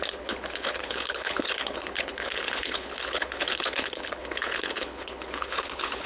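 Plastic mailer bag crinkling in a rapid, irregular crackle as hands hold it open and rummage inside; the crinkling dies away near the end.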